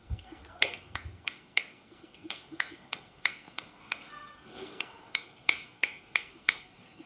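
Sharp, crisp snaps from a masseuse's hands working at the scalp and hair during a head massage: about fourteen, at roughly two a second, stopping a little before the end.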